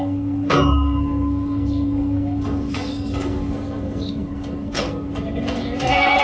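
Totapuri goats bleating: a short falling bleat at the start and a loud bleat near the end. A metallic clang rings briefly about half a second in, over a steady low hum.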